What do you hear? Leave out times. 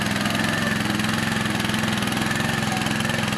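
Small petrol engine of a walk-behind rotary tiller running steadily under load as its tines work through wet paddy mud.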